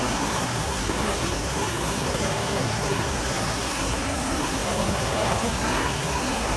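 Dyson hairdryer running steadily, blowing a constant rush of air.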